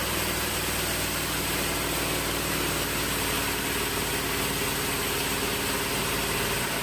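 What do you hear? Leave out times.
Band sawmill running steadily as its blade rips lengthwise through a large mahogany log: an even machine hum with a thin high whine.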